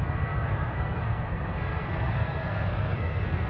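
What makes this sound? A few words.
jet engine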